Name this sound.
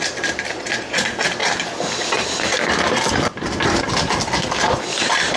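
fish scaling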